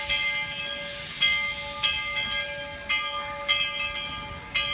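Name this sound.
locomotive bell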